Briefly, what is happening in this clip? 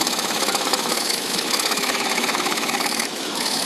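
Gloved hands working pink body filler on a small metal plate, crackly rubbing and scraping with many fine clicks.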